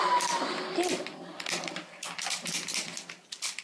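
Irregular sharp clicks and taps of the recording phone being handled. A high tone gliding down fades out about half a second in.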